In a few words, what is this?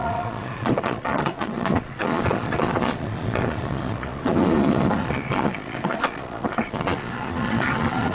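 printer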